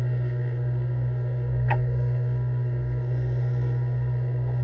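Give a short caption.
Fishing boat's engine running steadily: a low hum with a slow throbbing beat, and a couple of faint clicks over it.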